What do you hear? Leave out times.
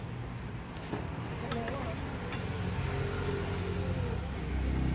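Pancake batter sizzling as it is poured into a hot metal pan.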